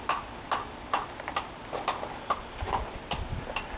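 Footsteps, about two a second: a steady run of sharp steps.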